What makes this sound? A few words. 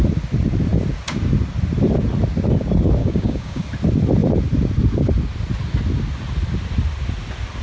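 wind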